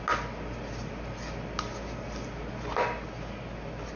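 Stainless steel mixing bowl knocking against an aluminium tube cake pan twice, each knock with a short metallic ring, as the batter is tipped and scraped out. A fainter click falls between them, over a steady low hum.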